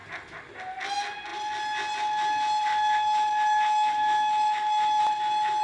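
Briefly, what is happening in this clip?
Steam locomotive chuffing in a steady rhythm.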